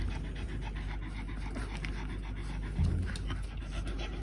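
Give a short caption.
Four-week-old Australian Shepherd puppies panting and scuffling as they play, with a couple of small knocks.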